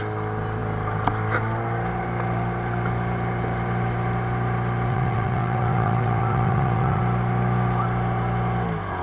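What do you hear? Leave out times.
Small boat's outboard motor running steadily under way.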